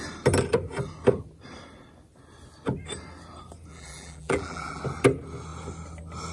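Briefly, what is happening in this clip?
Ratchet wrench clicking in irregular strokes, with light metal knocks, as a hydraulic fitting is tightened into a log splitter's control valve. The fitting will not thread down all the way.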